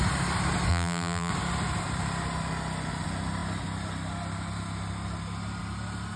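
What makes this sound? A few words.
locomotive engine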